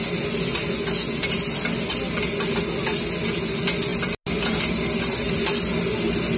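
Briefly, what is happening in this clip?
Egg fried rice with pork sizzling on a large flat iron griddle while two metal spatulas scrape, chop and toss it, with frequent clicks and taps of metal on the plate.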